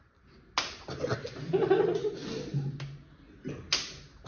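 Two open-hand slaps to the face, about three seconds apart, each a sharp smack.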